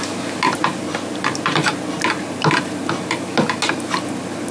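Metal fork tapping and clicking against the inside of a plastic measuring jug while stirring gelatin cubes in hot water to dissolve them: irregular light clicks, two or three a second.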